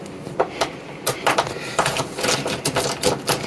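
Irregular small clicks and ticks of a precision screwdriver working the screws out of the back cap of a geared stepper motor, a dozen or so sharp clicks at uneven spacing.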